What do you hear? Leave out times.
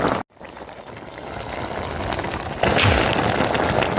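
Chicken pieces and chilli powder sizzling and bubbling in a steel cooking pot.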